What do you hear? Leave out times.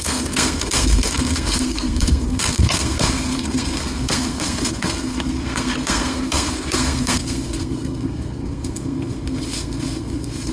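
Dry woody branches cracking and snapping as they are pulled down and cut.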